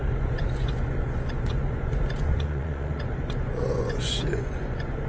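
Steady low rumble of an idling vehicle engine, with faint ticks repeating throughout.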